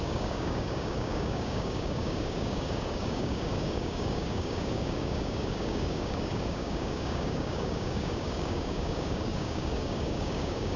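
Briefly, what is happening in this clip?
Steady loud rush of wind buffeting a camera's microphone in flight, with no breaks or distinct events.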